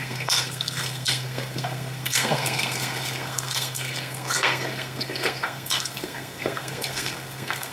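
Close-miked eating sounds: wet chewing, lip smacks and sharp mouth clicks as a fried chicken wing is bitten and eaten, the loudest click right at the start. A steady low electrical hum sits underneath.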